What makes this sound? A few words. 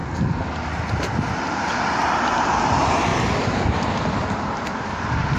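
road traffic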